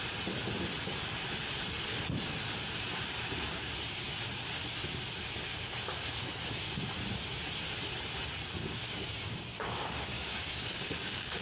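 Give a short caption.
'2cool' firework fountain burning with a steady spraying hiss and scattered single pops.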